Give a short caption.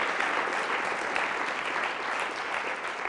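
An audience applauding.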